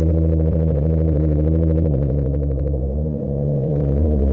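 Nissan GT-R's twin-turbo V6 running at a steady cold idle, warming up just after its first start following six months of winter storage, with a brief dip in level about two-thirds of the way through.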